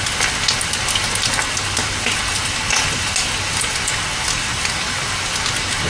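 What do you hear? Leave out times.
Burning firewood crackling: irregular sharp pops and snaps over a steady hiss.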